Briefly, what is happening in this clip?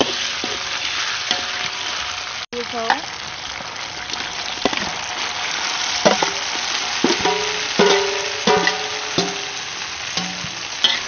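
Metal spatula scraping and clinking against a steel wok while chopped garlic and chillies fry in hot oil; each strike leaves the wok ringing briefly.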